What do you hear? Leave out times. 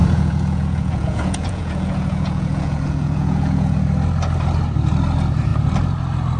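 Diesel Toyota Land Cruiser engines running at low revs as the trucks crawl over rocks, heard in a string of cut-together clips.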